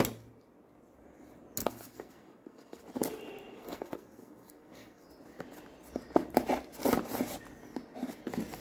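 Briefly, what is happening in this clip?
Clear packing tape on a cardboard box being slit with a scissor blade and peeled away, with irregular scraping, ripping and knocks against the box.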